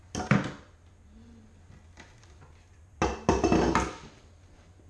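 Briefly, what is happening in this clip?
Floor tiling work: a large tile and a margin trowel knocking, clicking and scraping as the tile is pressed into thinset mortar and lifted back out.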